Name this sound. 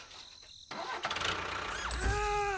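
tractor engine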